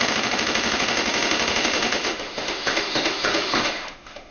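A vintage air-powered Nerf Wildfire and a battery-powered Nerf Swarmfire firing fully automatic together: a fast rattle of shots, about nine a second, over a steady motor hum. About two seconds in it thins to scattered shots, which stop about four seconds in.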